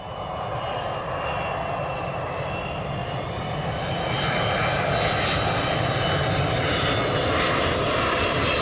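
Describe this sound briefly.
Boeing 777-200ER jet airliner flying low overhead on final approach.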